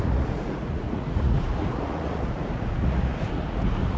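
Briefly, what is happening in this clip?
Wind buffeting the microphone in uneven gusts, over a steady rushing hiss.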